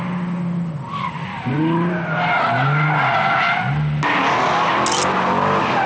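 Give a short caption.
Drift car engine revving hard, its pitch swinging up and down as the throttle is worked through the slide, over the screech of tyres skidding.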